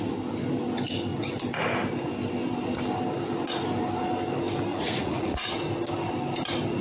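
Metal spoon clinking and scraping against a metal pizza pan while spreading sauce: a handful of short sharp knocks, the loudest about one and a half seconds in with a brief ring. A steady low hum runs underneath.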